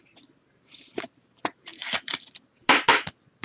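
Trading cards and plastic card sleeves handled and set down on a pile: scattered rustles and light clicks, with a quick cluster of sharper clicks about three seconds in.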